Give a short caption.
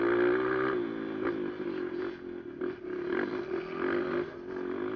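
A dirt bike's engine heard from a camera mounted on the bike, revving up and dropping off again and again as the throttle is opened and closed. Rattling and scraping from the rough track run underneath it.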